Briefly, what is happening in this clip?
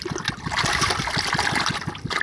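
A bare hand scooping wet mud and muddy water out of a flooded hole in the ground: irregular squelching and sloshing, with a few louder scoops.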